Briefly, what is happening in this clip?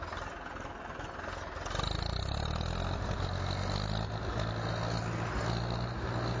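Ursus C-360 tractor's four-cylinder diesel engine running steadily at low speed.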